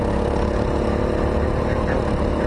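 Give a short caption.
Go-kart engine running hard at close range, its pitch rising and falling with the throttle.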